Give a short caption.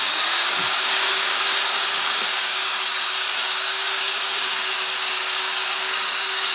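Corded electric drill, used without hammer action, boring into a stucco wall.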